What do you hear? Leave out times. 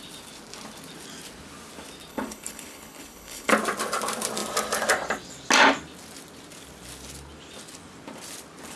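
Plastic cling film crinkling and rustling in two spells as it is folded and rolled into tubes.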